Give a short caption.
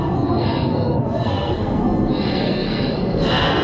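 Steady rumble of a Hawker Hunter jet.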